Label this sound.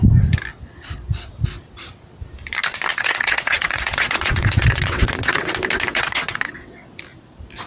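spray can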